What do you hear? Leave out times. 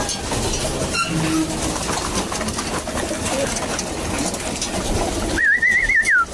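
A flock of racing pigeons cooing in a loft, with many short clicks and rustles from the birds.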